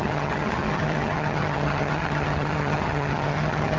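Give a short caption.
Sherp ATV's diesel engine running steadily under load while driving through mud and water, heard from inside the cab.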